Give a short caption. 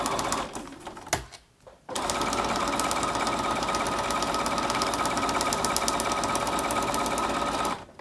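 Electric sewing machine stitching at a fast, even rate through fabric layers and foundation paper, in three runs with two short stops between them.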